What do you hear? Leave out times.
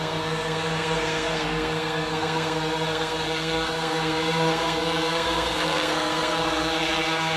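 S500 quadcopter's electric motors and propellers buzzing with a steady pitched hum that wavers slightly, growing louder as the drone comes closer and lower.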